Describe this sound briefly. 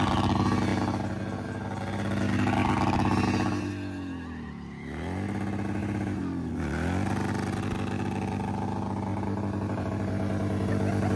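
V-twin cruiser motorcycle engine revved hard and held high in a burnout, the rear tyre spinning and squealing on asphalt.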